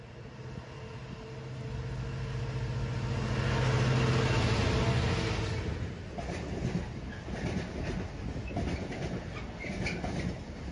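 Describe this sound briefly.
Diesel freight locomotive approaching and passing beneath.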